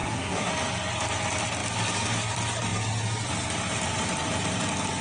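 Tractor-mounted stump grinder at work, the tractor's engine running under load as the cutter head grinds into a tree stump, a steady low drone.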